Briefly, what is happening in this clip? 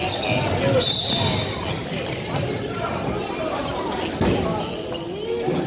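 Basketball being dribbled on a hardwood gym floor during play, amid spectators' voices in an echoing gym.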